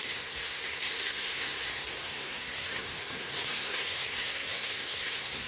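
Chopped red onions frying in hot oil in a stainless steel stockpot: a steady sizzle, with the scrape of a wooden spoon stirring them, swelling briefly about three and a half seconds in.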